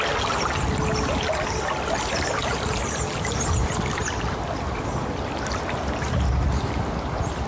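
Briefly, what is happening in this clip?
Stream flowing steadily, gurgling and lapping.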